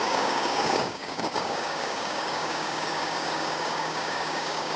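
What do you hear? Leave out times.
Wind rushing over a camera mounted on a moving motorcycle, with the bike's engine running steadily underneath.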